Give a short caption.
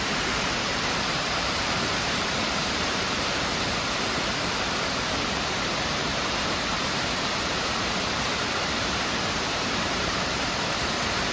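Steady rush of Miners Falls, a tall waterfall plunging down a rock cliff into a gorge, an even roar with no change.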